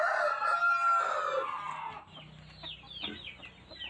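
A rooster crowing, one long call that holds a steady pitch and trails off about two seconds in, followed by chickens clucking and chirping.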